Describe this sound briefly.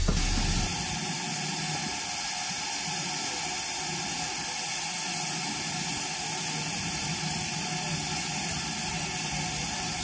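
Ex-GWR 5700-class pannier tank locomotive 7714 running past with its coaches, louder as it nears.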